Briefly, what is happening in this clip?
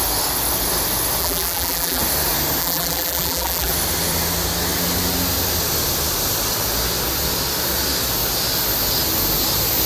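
Cicada buzzing in a continuous high-pitched drone, over a steady low rumble.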